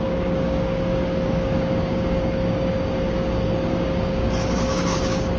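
Indoor room tone: a steady single-pitch hum over a low, even rumble, with a brief high hiss about four seconds in.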